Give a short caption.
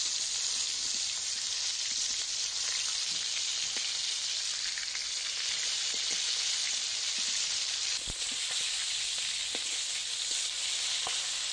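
Turmeric-coated boal (wallago catfish) pieces sizzling in hot oil in an iron kadai.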